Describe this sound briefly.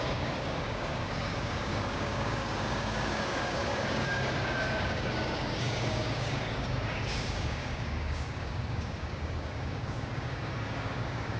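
Diesel engines of Scania truck tractors driving slowly past one after another in a convoy, a steady low drone throughout.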